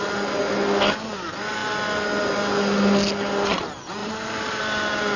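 Hand-held immersion blender running submerged in a pot of braising sauce, pureeing the softened onions into it to thicken the sauce. Its steady motor whine dips twice, about a second in and again about three and a half seconds in, then picks back up.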